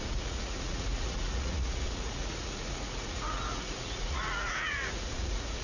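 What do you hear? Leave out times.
Wind rumbling on the microphone, with two brief chirps.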